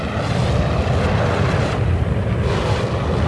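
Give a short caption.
A deep, steady rumble with a rushing, wind-like noise over it, starting abruptly and swelling a little now and then.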